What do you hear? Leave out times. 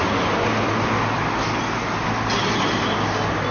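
Road traffic on a busy street: motor vehicles running past in a steady wash of noise.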